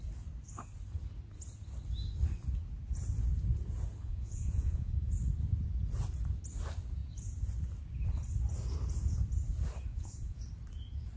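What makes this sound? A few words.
wind and birds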